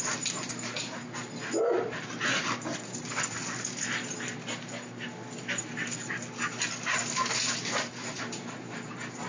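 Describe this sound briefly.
Two dogs, a German Shorthaired Pointer and a golden-coated dog, play-fighting.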